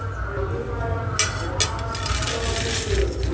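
Two sharp clinks of metal cookware, about a second and a half and one and a half seconds in, as a nonstick pan of dry-roasted lentils, red chillies and garlic is emptied onto a steel plate.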